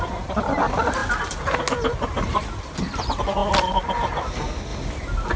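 Chickens clucking, short scattered calls, with a couple of sharp knocks.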